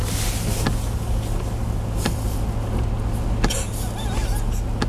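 Steady low engine and tyre noise inside a moving car's cabin, with a short click about every second and a half.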